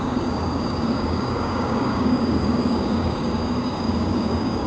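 Insect trilling: one steady high-pitched trill over a low background rumble.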